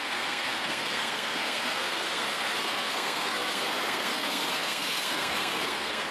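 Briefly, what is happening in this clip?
Floodwater from the overflowing Lybid river rushing over a concrete curb and across asphalt.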